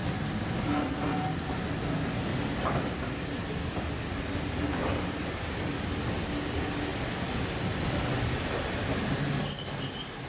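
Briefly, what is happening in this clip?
Train hauled by LNER Q6 steam locomotive 63395 moving through the station: a steady rumble of coach wheels on the rails with a few knocks.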